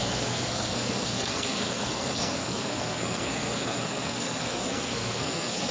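Steady outdoor background noise at a creek: an even hiss with a few faint, brief ticks.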